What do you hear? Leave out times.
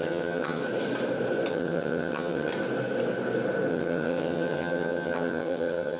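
Noodles, squid and vegetables sizzling in a steel wok while they are stir-fried, a steady dense hiss, with a few sharp clinks of the metal ladle against the wok.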